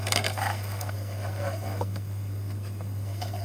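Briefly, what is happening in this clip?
A quiet room with a steady low electrical hum, broken by a few faint scattered clicks and short rustles.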